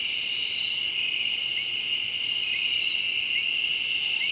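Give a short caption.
Steady, shrill chorus of crickets and other insects, with a regular pulsing chirp above the continuous trill.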